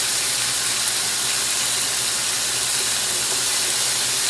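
Food sizzling on an electric grill plate: a steady hiss.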